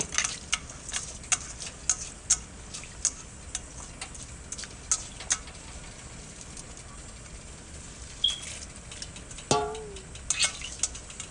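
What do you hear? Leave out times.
Washed white rice tipped and scooped by hand from a stainless steel bowl into a pot of water: irregular splashes and small sharp clicks of grains and fingers against the metal bowl.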